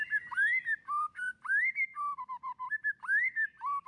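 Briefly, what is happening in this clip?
White-rumped shama singing loudly.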